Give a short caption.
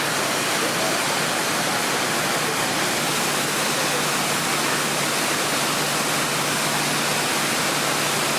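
Steady, loud rush of falling water from a large waterfall pouring in a broad curtain.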